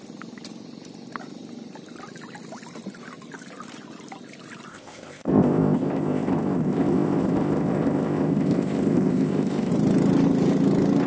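Water trickling and splashing with small knocks as a wire-mesh prawn trap is handled and lowered into the river. About five seconds in, a louder steady boat engine noise with rushing water cuts in and carries on.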